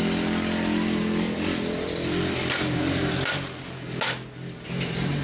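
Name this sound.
engine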